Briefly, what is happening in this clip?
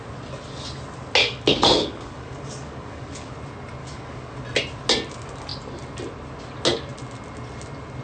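A cake of egg noodles sizzling as it pan-fries in oil in a wok over a gas wok burner, with repeated sharp metal clanks of the wok and utensils knocking against the burner ring, over a steady low hum.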